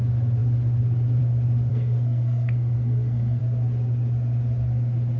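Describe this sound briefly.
A steady low hum.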